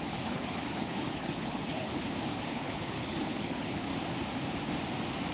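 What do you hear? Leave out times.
Steady rush of whitewater rapids pouring over rocks.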